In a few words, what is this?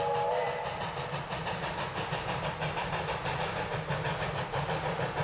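steam locomotive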